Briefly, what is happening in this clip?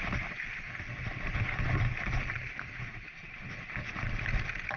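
Mountain bike riding over a rough trail: tyres rolling over dirt and stones, with frequent clicks and rattles from the bike over a low rumble of wind on the microphone.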